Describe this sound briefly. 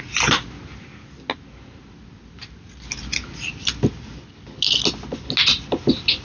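Construction-paper cutouts being handled and arranged on a tabletop.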